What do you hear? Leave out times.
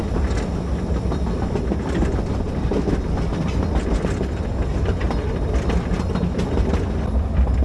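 Narrow-gauge park railway train riding along, a steady rumble with wheels clattering over the rail joints.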